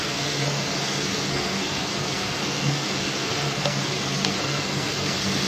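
Steady hum and hiss of a running fan, the room's background noise.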